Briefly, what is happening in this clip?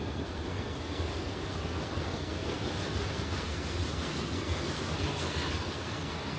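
Freight train of autorack cars rolling steadily past, a continuous rumble of steel wheels on rail with light clacking over the rail joints.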